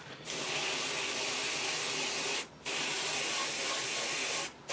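Airbrush spraying paint, a steady hiss in three bursts that starts about half a second in and breaks off briefly twice.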